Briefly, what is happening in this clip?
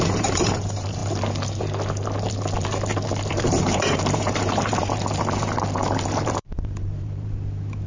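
Potato and dried-fish curry bubbling in an aluminium kadai while a metal spatula stirs it, with a few sharper scrapes of the spatula on the pan.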